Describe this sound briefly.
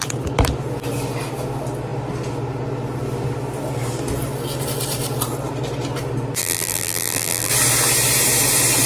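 Manual toothbrush scrubbing teeth over a steady low hum.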